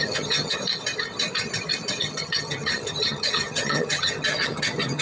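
Dense, irregular crinkling and rustling of a plastic instant-coffee sachet being handled and torn open over a steel tumbler.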